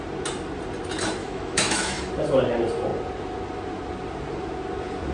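Sheet-metal parts clinking and clanking on a metal table top: a few light clinks, then a louder clank about two seconds in that rings briefly.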